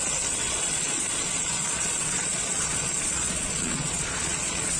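Chicken masala sizzling steadily in the pan, with a few utensil clicks near the end as stirring begins.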